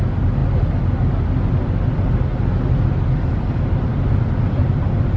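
Steady low rumble of a ship under way, heard from on board, with no distinct events.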